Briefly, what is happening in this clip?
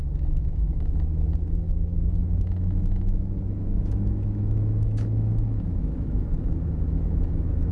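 Car driving on a freeway, heard from inside the cabin: a steady low road-and-engine rumble.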